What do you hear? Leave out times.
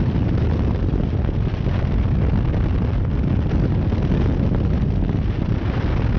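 Steady wind rumble on the microphone of a camera mounted on a moving 1200 cc motorcycle, over the bike's engine and tyre noise at road speed.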